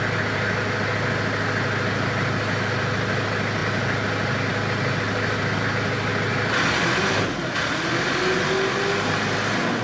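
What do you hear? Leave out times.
Doosan D30GP forklift running.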